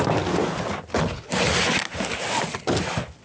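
Plastic wrapping crinkling and a cardboard shipping box rustling and scraping as packed ratchet straps are pulled out of it, with a few short knocks.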